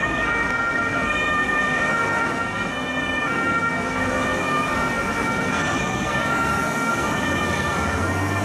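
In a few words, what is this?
ambulance siren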